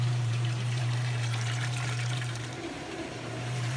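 Kenmore top-load washer in its spin cycle: the motor hums steadily while water is spun out of the basket and drained, heard as running, trickling water. The hum dips briefly about three seconds in.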